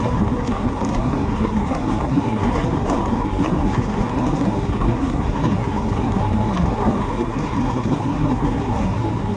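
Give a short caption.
A boat's motor idling with a steady low rumble.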